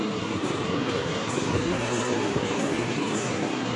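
Steady background noise, an even rushing hum with no distinct events.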